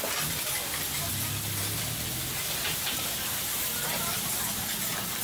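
Steady hissing of a street-food noodle stall, the wok frying, with people talking in the background and a low hum underneath.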